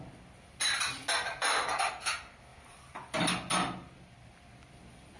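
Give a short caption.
Dishes and cutlery being handled: a series of sharp clinks and knocks in irregular clusters, some ringing briefly.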